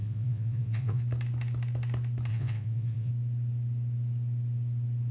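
A steady low hum, with a run of light taps and clicks between about a half and two and a half seconds in as a clear acrylic stamp block is handled and tapped onto a Memento ink pad.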